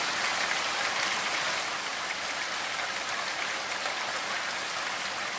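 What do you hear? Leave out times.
Heavy rain falling steadily through spruce trees, a dense, even hiss.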